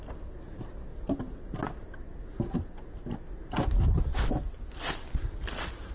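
Footsteps crunching through dry fallen leaves: a few light crackles at first, then steady, louder steps a little over half a second apart from about three and a half seconds in.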